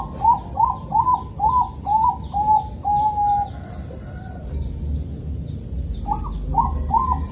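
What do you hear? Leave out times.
Caged zebra dove (Bangkok-bred perkutut) cooing: four phrases, each a quick run of short repeated coo notes ending on a lower, longer note.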